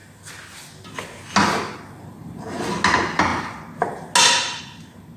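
Large stainless steel stockpot handled and shifted on a gas stove: several sudden metal clanks, the loudest about four seconds in, ringing briefly.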